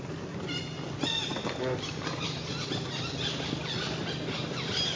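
Monkey giving repeated high-pitched squeals, starting just under a second in and coming again and again.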